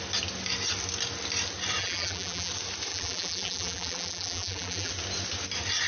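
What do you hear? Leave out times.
Square paratha frying in oil on a flat iron tawa: steady sizzling and crackling, with a few louder crackles, and now and then a metal spatula scraping the griddle.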